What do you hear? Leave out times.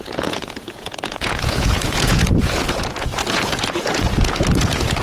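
Irregular rustling and splashing as a wet gill net is handled in the water, with a few dull thumps.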